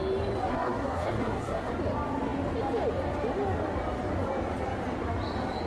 Mariscal Sucre, Saquisilí, Equador - Mercado Indígena de Saquisili - Indigenous Market of Saquisili
Caminhada pelo Mercado Indígena de Saquisili, Equador.
Hike through the Indigenous Market of Saquisili, Ecuador.
Gravador Tascam DR-05.
Tascam recorder DR-05.
Saquisilí, Ecuador, 11 April, ~09:00